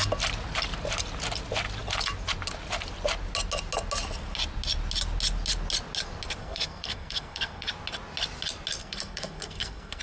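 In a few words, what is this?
cutlery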